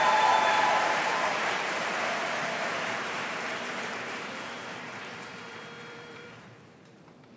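Audience applauding, loudest at the start and dying away over about seven seconds.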